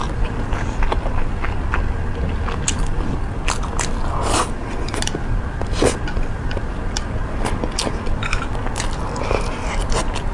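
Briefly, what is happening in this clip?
Close-miked mouth sounds of eating sweet-and-sour pork ribs with rice: biting and chewing, with irregular sharp clicks and smacks.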